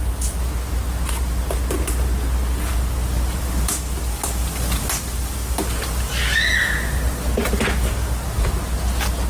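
Plastic clicks and knocks from handling a lidded tub of bird food, scattered from about three and a half seconds in, the loudest a close pair near the end, over a steady low rumble.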